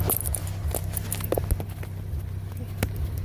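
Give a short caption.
A Ford Ranger pickup's engine idling low and steady, heard inside the cab, with a handful of light clicks from keys being handled.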